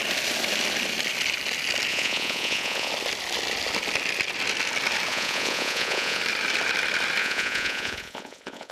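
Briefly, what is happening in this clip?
Thousands of clams poured from a metal pot into a wide metal basin, their shells clattering against the metal and each other in a dense, steady rush.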